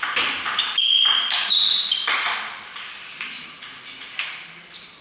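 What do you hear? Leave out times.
Table tennis rally: the ball clicking off the rackets and bouncing on the table in quick succession.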